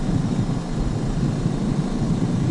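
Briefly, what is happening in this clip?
Suzuki DR 650 single-cylinder motorcycle running at road speed, heard mostly as a steady, low rush of wind buffeting the rider's microphone, with the engine drone underneath.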